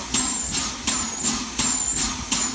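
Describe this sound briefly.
Royal Scot class steam locomotive No. 46100 standing at rest in steam, hissing steadily over a low hum.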